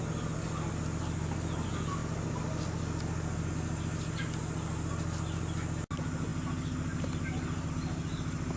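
Steady low droning hum of several unchanging tones, broken by a brief dropout about six seconds in.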